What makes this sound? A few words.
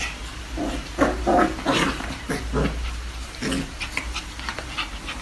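puppy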